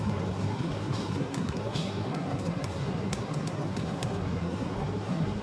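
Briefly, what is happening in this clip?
Typing on a laptop keyboard: quick, irregular key clicks over a steady low hum of café background noise.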